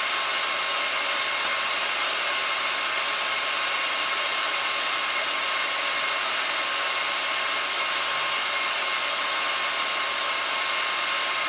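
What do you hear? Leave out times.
Hand-held hair dryer running steadily: an even hiss of blown air with a faint high steady whine.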